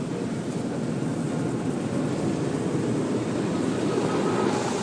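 Car-wash dryer blowers running with a steady, loud rush of air, heard from inside the car.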